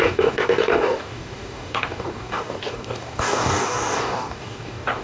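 Small plastic toy figures and pieces clicking and knocking against a toy table and a wooden floor as they are moved by hand: a quick cluster of knocks about half a second in, scattered taps after, and a short hiss about three and a half seconds in.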